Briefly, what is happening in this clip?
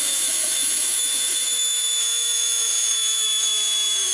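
Cordless drill running at full speed, boring a hole into the front fender's sheet metal.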